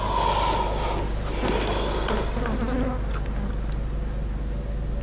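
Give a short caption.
Insects in a meadow: a steady high-pitched insect tone.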